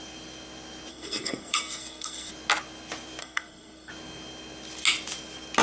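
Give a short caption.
Hands handling a caged mirrorless camera with a lens and a small blower: a run of sharp plastic and metal clicks and taps.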